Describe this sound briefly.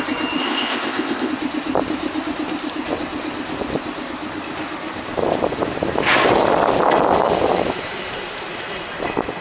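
A standing 719-series electric train humming at the platform, a steady low hum with a fast even pulse.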